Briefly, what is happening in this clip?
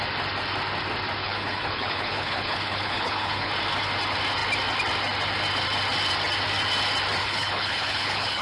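Vintage tractor engine running hard under load in a tractor pull.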